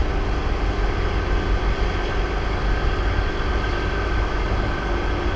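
Steady low mechanical hum with hiss, unchanging throughout, with faint steady tones in it.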